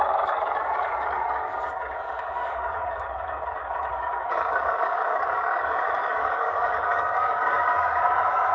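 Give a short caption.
Model GWR diesel railcar's sound decoder playing a diesel engine running sound through its small onboard speaker as the model moves along the track.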